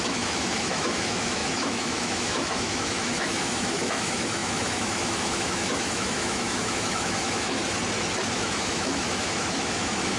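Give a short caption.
Band sawmill machinery running steadily: an even, dense drone with several steady tones.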